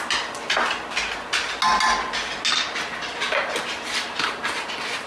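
Scattered light clinks and taps of a measuring spoon, spice jar and pan as garlic powder is measured out and added, the sharpest couple of clinks about one and a half seconds in.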